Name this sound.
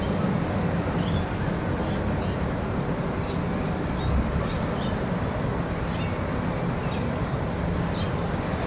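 lorikeet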